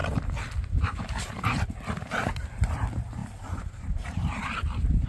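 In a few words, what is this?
dog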